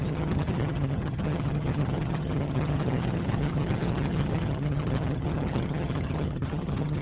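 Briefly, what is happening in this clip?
Wind rushing over an exposed camera microphone, mixed with the engine and road noise of a Can-Am being ridden steadily at road speed. The sound is loud and unbroken.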